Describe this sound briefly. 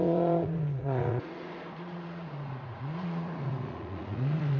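Rally car engines working through hairpin bends: revs rise and fall with each brake, downshift and throttle blip, breaking off at gear changes.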